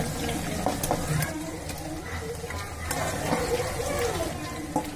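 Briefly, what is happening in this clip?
Gravy boiling with a steady sizzle while marinated chicken pieces are spooned in from a steel bowl.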